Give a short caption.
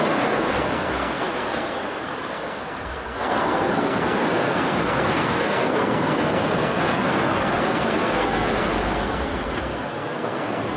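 Sea surf on a beach: a steady rush of waves that swells and ebbs.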